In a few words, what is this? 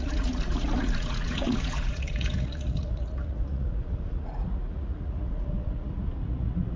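water tap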